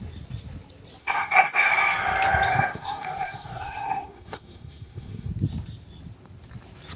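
A rooster crowing once, starting a little under one and a half seconds in: one long call that trails off into a few shorter notes.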